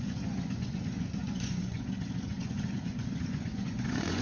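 A drag-racing engine idling loudly with a rough, rapid chop. Near the end it starts to rev, its pitch beginning to climb.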